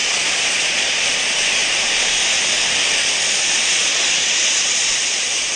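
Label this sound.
firework fountain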